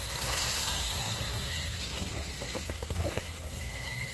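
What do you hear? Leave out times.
Electric motor and drivetrain of a Kyosho HOR 1/8 scale RC motorcycle whining as it runs across concrete, the pitch rising and falling with the throttle, over a steady low rumble.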